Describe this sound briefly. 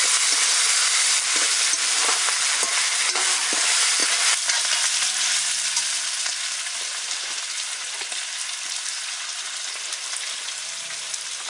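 Vegetable noodles sizzling and being stir-fried in a pan, with a utensil clicking and scraping against the pan now and then.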